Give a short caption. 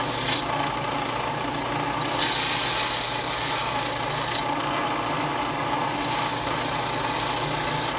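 Bench disc sander running steadily while a die-cast metal model truck cab is pressed against the disc and ground thinner.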